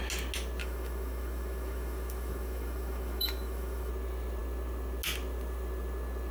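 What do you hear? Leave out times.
A few sharp clicks from hands working the probes and controls of a bench power supply.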